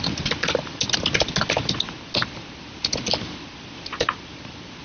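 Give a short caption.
Typing on a computer keyboard: two runs of quick keystrokes.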